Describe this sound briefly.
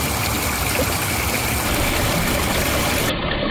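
Small waterfall trickling over rocks into a shallow pool.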